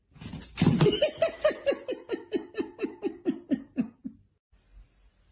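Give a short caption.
A person laughing.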